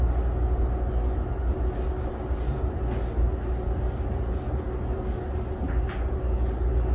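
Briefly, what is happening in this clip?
Cabin of a Calgary C-Train Siemens S200 light rail car standing at a station: a steady low rumble and constant hum from its onboard equipment, with a few sharp clicks.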